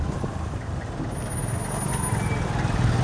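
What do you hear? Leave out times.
A vehicle engine rumbling low and road noise, heard from inside a vehicle driving slowly in traffic.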